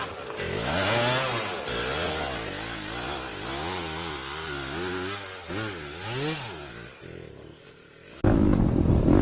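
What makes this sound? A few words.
motorcycle engine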